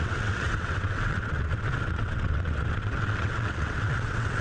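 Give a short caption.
Freefall wind rushing over a head-mounted action camera: a loud, steady roar with a constant whistle-like tone above it.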